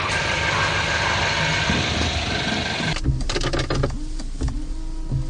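Outdoor street noise from vehicles, then, about two and a half seconds in, a sudden change to the low rumble of a car driving, heard from inside the cabin.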